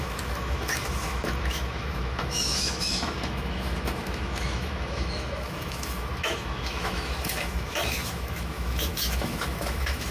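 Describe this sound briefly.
Red-footed tortoises mating: about half a dozen short, sharp clicking sounds at irregular intervals from the pair, over a faint low rumble.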